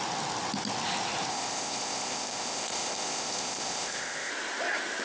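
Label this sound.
hand patting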